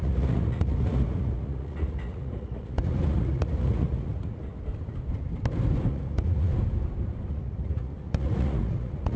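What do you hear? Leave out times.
Aerial firework shells bursting in quick succession.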